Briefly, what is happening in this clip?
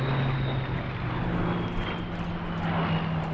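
Piston engines of several WWII propeller fighters passing together.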